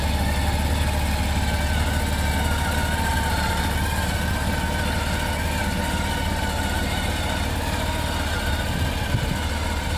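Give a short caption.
Honda Gold Wing's flat-six engine idling and pulling at walking pace, a steady low hum, as the motorcycle is steered slowly on its lowered landing-gear wheels.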